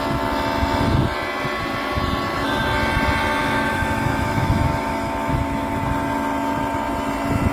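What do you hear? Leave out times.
Radio-controlled model helicopter flying, its engine and rotor a steady whine that drifts slightly up and down in pitch.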